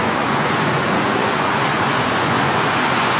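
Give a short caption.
Steady background noise of street traffic, even and unchanging.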